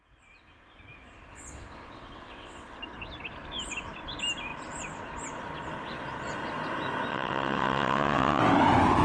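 Small birds chirping from the trees while a car approaches along the road. Its tyre and engine noise swells steadily and peaks as it passes close, about nine seconds in.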